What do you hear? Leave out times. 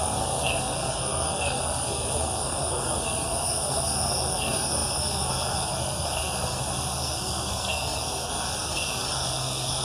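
Outdoor ambience: a steady insect drone.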